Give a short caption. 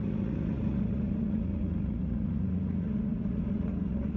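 Turbocharged Harley-Davidson VRSCSE2 Screamin' Eagle V-Rod's liquid-cooled V-twin running under load on a chassis dyno.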